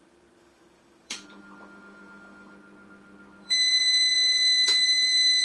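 A switch clicks and a low hum sounds for about two seconds as a 150 W DC-to-AC inverter tries to start a 1300 W vacuum cleaner. Then the inverter's overload alarm sounds suddenly as a loud, continuous high-pitched tone, the sign that the inverter has cut out under a load far beyond its rating. A sharp click comes about a second after the alarm starts.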